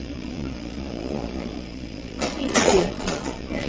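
Kitchen cutlery drawer pulled open about halfway through, with a quick rattle and clatter of cutlery as a teaspoon is taken out. Before it there is only quiet room tone.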